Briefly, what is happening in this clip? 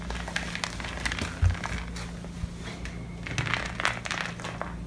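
Scattered light clicks and crinkly rustling as a puppy handles a hard red plastic ball toy on a rug and concrete floor.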